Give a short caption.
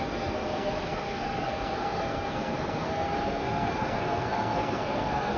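Drone's electric motors and propellers whining steadily over a rushing noise.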